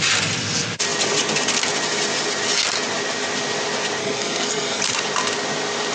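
Light clicks and ticks of hand handling as the thin snare wire is fed through the videoscope's insertion tube: a cluster of small ticks about half a second in, a sharper click about two and a half seconds in and another about four and a half seconds in, over a faint steady hum.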